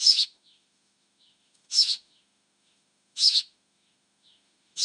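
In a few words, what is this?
sparrow chick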